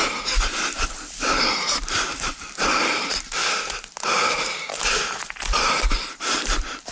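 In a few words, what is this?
breathing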